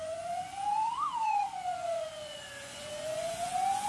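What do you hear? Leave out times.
Scania heavy fire engine's siren wailing.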